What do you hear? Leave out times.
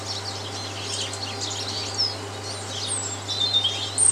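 Several woodland birds chirping and singing in a continuous chorus of short high notes.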